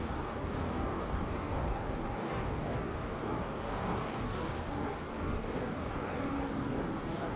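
Steady hubbub of a busy shopping mall's interior: a constant low hum with indistinct voices blended in.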